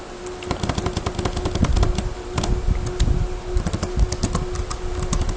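Computer keyboard being typed on, a run of quick key clicks starting about half a second in.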